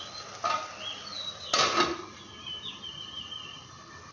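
An aluminium lid is set onto a kadai of simmering curry, with a light knock and then a short metal clatter about two seconds in. A bird chirps in the background with short whistled calls.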